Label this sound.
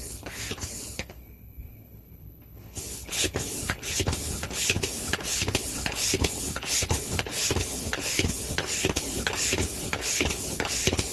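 air pump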